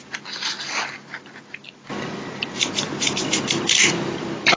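Steel scissors snipping through a layer of cloth in a string of short, sharp cuts, faint at first and louder and closer together from about halfway, then stopping suddenly near the end.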